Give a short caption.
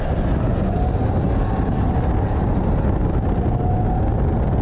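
Ford Mustang GT's V8 heard from inside the cabin, revving hard as the car is driven and slid, with tyres squealing.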